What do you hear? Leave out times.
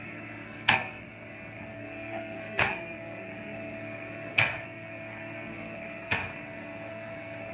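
Heavy construction machinery running steadily while a tipped dump truck body empties its load of soil.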